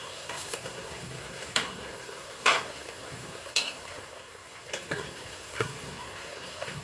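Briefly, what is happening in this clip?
Fried potato pieces sizzling in hot oil in a pressure cooker.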